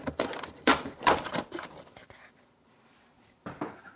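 Cardboard box and crumpled brown packing paper being handled: a run of rustles and knocks over the first two seconds, a quiet spell, then another short rustle near the end.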